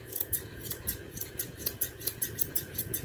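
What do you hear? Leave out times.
Straight grooming shears snipping through a standard poodle's dense curly coat.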